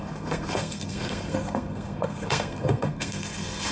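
Rustling and crinkling of a cardboard box and plastic bubble wrap being opened and handled as a blender is unpacked, with a few sharper crackles about two and a half and three seconds in.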